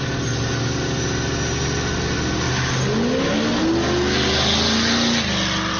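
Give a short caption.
A pickup truck and a Corvette drag racing.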